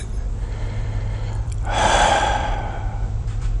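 A man sighing: one long breath out, starting about two seconds in and lasting about a second, over a steady low hum.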